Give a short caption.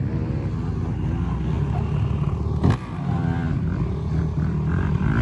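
Dirt bikes and four-wheeler ATVs revving and riding by one after another, engine pitch rising and falling as each passes.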